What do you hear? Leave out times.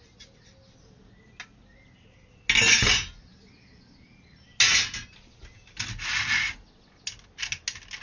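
Sheet-metal parts of a vintage toy cash register being pulled apart and handled: scattered metal clicks and clinks, with several short, louder scraping bursts.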